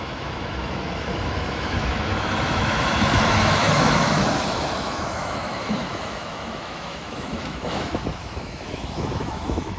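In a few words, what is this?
fire engine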